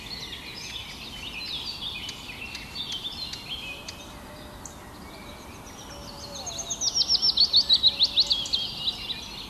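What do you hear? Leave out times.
Wild birds chirping and calling in the trees.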